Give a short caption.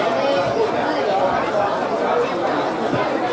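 Indistinct chatter of many passengers talking at once in a ferry's passenger cabin, a steady wash of overlapping voices with no single voice standing out.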